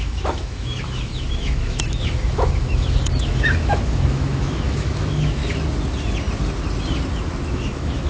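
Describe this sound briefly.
Backyard chickens clucking and chicks peeping on and off as they scratch and peck for food, over a steady low rumble.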